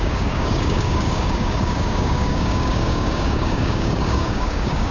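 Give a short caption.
Go-kart engine heard from an onboard camera, its pitch falling and rising as the kart slows for corners and accelerates out of them, over heavy wind buffeting on the microphone.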